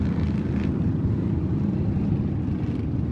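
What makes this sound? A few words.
motorcycles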